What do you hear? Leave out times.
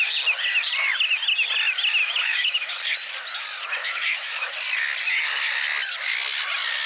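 Dense wetland chorus of croaking frogs mixed with bird chirps and calls, many voices overlapping throughout, with recurring runs of rapid trilled notes.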